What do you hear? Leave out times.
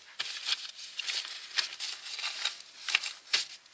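Paper banknotes rustled and crinkled by hand.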